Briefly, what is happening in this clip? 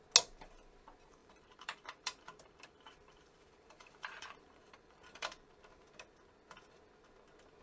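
Scattered clicks, taps and knocks of hands handling metal and plastic parts inside an Apple Lisa computer case.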